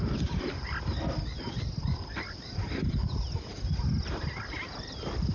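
Insects trilling in a steady high chorus, with a few short chirps and low rustling bumps close to the microphone.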